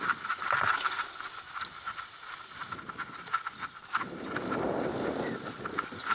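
Mountain bike ridden down a dirt singletrack: irregular rattling clicks and knocks from the bike over bumps, with a high-pitched buzz that comes and goes and a rush of tyre and wind noise about four and a half seconds in.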